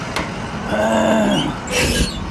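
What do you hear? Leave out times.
Metal toolbox drawers and compartment doors on a utility truck body being opened and shut: scattered sharp clacks and latch clicks and one short squeal, over the steady idle of a 6.0 Power Stroke V8 diesel.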